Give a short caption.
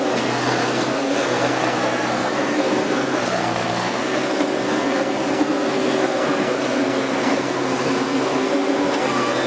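Harvester engine running steadily.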